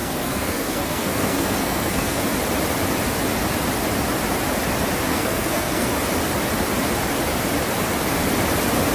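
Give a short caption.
Iguazu Falls: a large waterfall's heavy, steady rush of falling water, without let-up.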